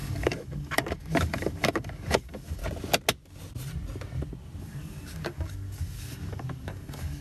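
Plastic dash trim clicking and knocking as the change holder is pushed and snapped into place, several sharp clicks in the first few seconds and fewer after, over a low steady hum.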